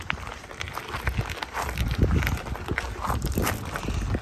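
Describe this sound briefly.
Irregular crunching of gravel under slow footsteps and the tyres of a Jazzy power wheelchair rolling across a gravel driveway.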